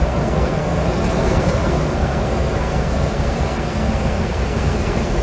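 Scania L94UB bus's diesel engine and drivetrain running steadily under way, heard from inside the passenger saloon, with road and tyre noise mixed in.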